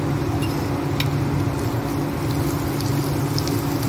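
Chopped ginger and garlic sizzling steadily in hot oil in a nonstick kadhai as they are stirred with a spatula, over a steady low hum.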